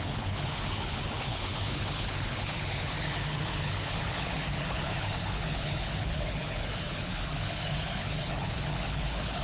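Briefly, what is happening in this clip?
Steady rush of airflow around an ASK 21 glider's canopy during a fast descent on approach, loud and deep, with no engine.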